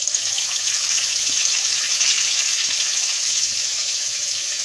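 Hot oil sizzling and crackling steadily in a wok, with mustard seeds, curry leaves and dried red chillies frying in it: the tempering (tadka) for upma.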